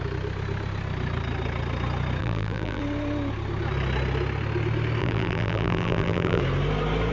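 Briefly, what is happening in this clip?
Modified off-road pickup truck's engine working under load in deep mud, running loud and steady.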